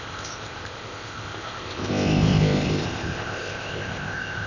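A motor vehicle's engine running close by, swelling up about two seconds in and then easing to a steadier, lower running sound, over a background hiss.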